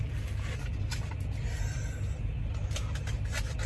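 Steady low rumble of an idling truck heard inside the cab, with a few light clicks and rustles of things being handled.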